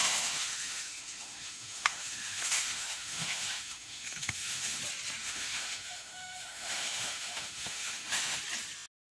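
Rustling and crackling of maize and bean plants brushed and handled while moving through a dense field, with a few sharp snaps. Faint bird calls come in over the last few seconds, and the sound cuts out briefly just before the end.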